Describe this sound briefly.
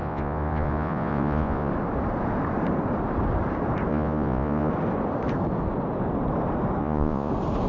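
Whitewater rapids of a mountain river, rushing and splashing close around a packraft running through them.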